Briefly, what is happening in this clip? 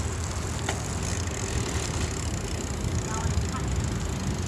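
Steady low rumble of wind on the microphone and tyres rolling on pavement while cycling, with a few brief faint voices.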